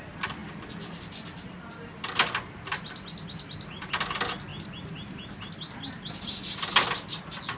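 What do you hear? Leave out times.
Caged European goldfinch singing: two runs of fast, evenly repeated high notes.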